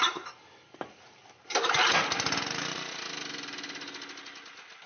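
Small Tecumseh generator engine being pull-started. About two seconds in it fires and runs on fuel primed into the cylinder, then slows steadily and dies away near the end, which the owner takes for the engine not getting fuel.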